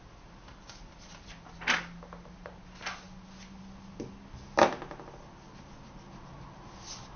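Desk sounds of someone studying: scattered light taps and clicks of papers and stationery being handled, with two louder knocks about two and five seconds in and a short papery swish near the seven-second mark.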